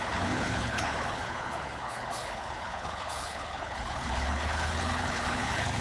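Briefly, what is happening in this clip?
Caterpillar 769D off-highway dump trucks' diesel engines running under load as the trucks drive past on a dirt haul road, with a whine that rises and falls in pitch.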